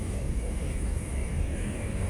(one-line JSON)
{"title": "Ln., Sec., Yimin Rd., Xinpu Township - High speed railway", "date": "2017-08-17 08:27:00", "description": "Near the tunnel, birds call, Cicadas sound, High speed railway, The train passes through, Zoom H6", "latitude": "24.84", "longitude": "121.05", "altitude": "59", "timezone": "Asia/Taipei"}